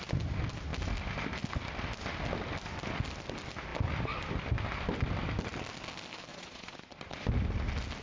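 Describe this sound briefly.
Many fireworks going off at once.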